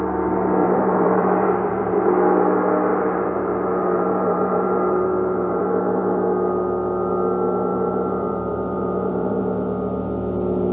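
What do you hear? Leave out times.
Large hammered gong ringing out in a sustained wash of overlapping tones with a slow wavering pulse in the low hum. It gradually dies away, the higher overtones fading first.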